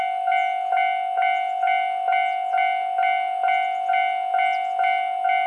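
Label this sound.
crossing bell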